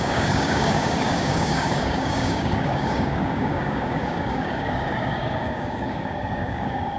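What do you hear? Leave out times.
Cabin running noise of a Kawasaki C151 MRT train in motion: a steady rumble of wheels on rail and car body.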